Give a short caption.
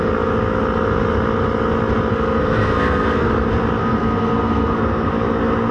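Motorcycle engine running under way, heard from the moving bike.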